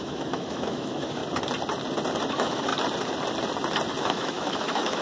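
Rain falling on the boat: a steady hiss with many small drop ticks.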